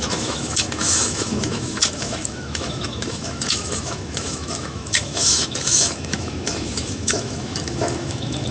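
Close-miked chewing of boiled pork fat and rice, with a few sharp wet mouth clicks spread through it.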